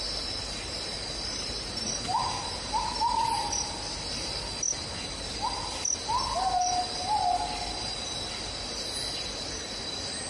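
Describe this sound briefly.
A bird hooting.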